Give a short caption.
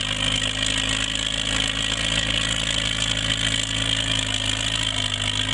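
Farmall 400 tractor engine running steadily under load as it pulls a weight-transfer sled.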